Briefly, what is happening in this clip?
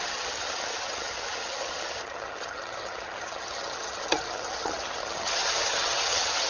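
Diced apples sizzling in butter, sugar and water as the compote cooks down in a pot, the liquid nearly boiled off.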